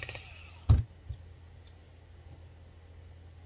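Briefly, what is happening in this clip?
Plastic printer parts clattering and clicking as they are handled and fitted together, in two short rattling spells.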